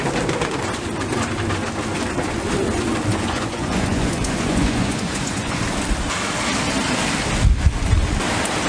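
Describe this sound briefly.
Heavy rain pouring down in a steady hiss.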